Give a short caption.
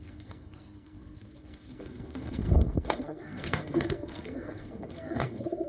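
Domestic pigeons fighting.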